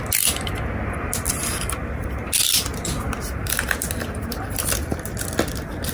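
Plastic shrink wrap on a boxed album being slit with a box cutter and torn off: two short, sharp rips about two seconds apart, with small ticks and rustles of the plastic between them.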